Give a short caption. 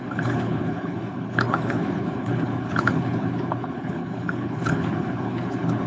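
Steady low background hum with a few small, sharp clicks and clinks scattered through it, from a metal ball chain being handled.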